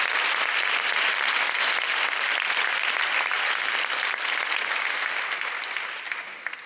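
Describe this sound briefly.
Audience applauding.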